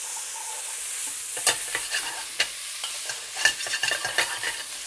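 Sliced onions and leeks sizzling in olive oil in a pot on a gas hob, a steady hiss. From about one and a half seconds in, a wooden spoon stirring them gives a run of irregular clicks and knocks against the pot.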